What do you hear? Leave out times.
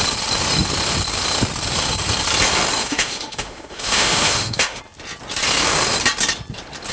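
Hand chain hoist being pulled to lift a heavy three-phase electric motor: chain rattling through the hoist with a ratcheting clatter, in long stretches of pulling broken by a few short pauses.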